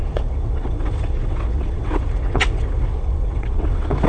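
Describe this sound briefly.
A person chewing and biting food, with scattered crunches and wet mouth clicks, over a steady low hum.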